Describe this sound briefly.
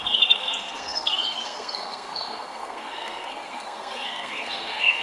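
Small birds chirping and singing, many short calls overlapping, over the steady gentle rush of falling water from a small waterfall.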